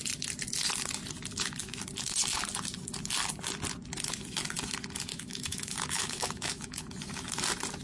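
Foil wrapper of a trading-card pack being torn open and crinkled by hand: a dense run of irregular crackles, loudest about two and a half seconds in.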